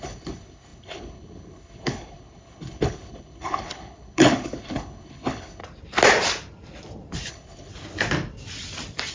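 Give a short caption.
A plastic protein-powder tub and its white plastic seal handled and rummaged through: scattered knocks and rustles.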